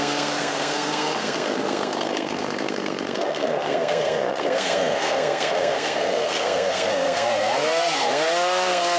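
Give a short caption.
Two-stroke gas chainsaws running and cutting tree limbs, their engine pitch repeatedly rising and falling as the throttle is opened and the chain bites into the wood.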